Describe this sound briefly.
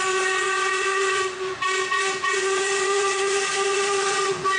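Sri Lanka Railways Class B2b steam locomotive 213: steady steam hiss.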